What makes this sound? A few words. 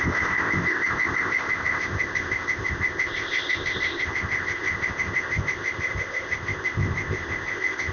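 parakeet chick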